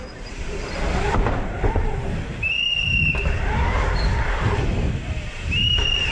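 Mountain bike being ridden hard over a freeride course, with a steady rumble of wind and tyres on the rider's camera microphone. Two short high squeals come through, about three seconds apart.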